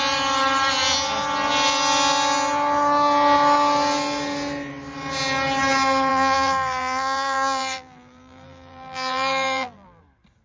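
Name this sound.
snowmobile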